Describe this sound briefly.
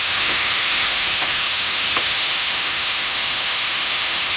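Bitter gourd and onion pieces sizzling in oil in a kadhai: a steady frying hiss, with a metal spatula scraping and knocking against the pan several times as it stirs.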